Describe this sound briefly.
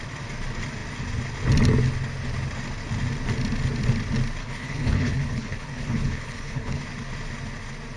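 Mini Cooper Clubman (R55) driving briskly up a narrow mountain road: the engine runs under load with steady road and wind noise. There are a few louder thumps.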